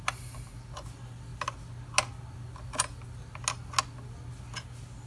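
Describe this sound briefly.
Irregular metal clicks and clinks of a wrench on a motorcycle mirror-mount nut being tightened, the wrench tapping as it is fitted and shifted between turns, over a steady low hum.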